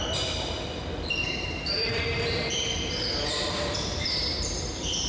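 Basketball being played on an indoor court: the ball bouncing and sneakers squeaking in many short high-pitched chirps, with voices over the steady din of the hall.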